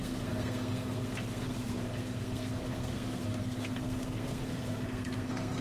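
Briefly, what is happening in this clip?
John Deere 4640 tractor's diesel engine running steadily with a low hum.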